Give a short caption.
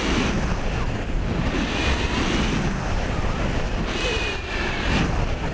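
Loud rushing wind noise from the airflow over an onboard camera on a model airplane in flight.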